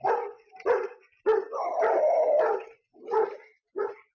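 Dog barking hard and repeatedly, about one to two barks a second, with one longer drawn-out cry about a second in; the family dog barking at a mountain lion it is chasing off.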